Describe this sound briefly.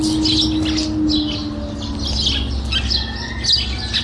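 Eurasian tree sparrows chirping in many short, quick chirps.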